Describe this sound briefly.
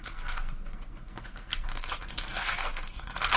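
Clear plastic shrink wrap torn off a box of trading cards and foil card packs being torn open and crinkled. A few sharp taps come first.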